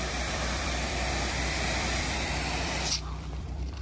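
Pressure washer spraying a high-volume stream through a shooter tip, a steady loud hiss over the low hum of the machine. About three seconds in the spray cuts off abruptly with a click, leaving the fainter hum.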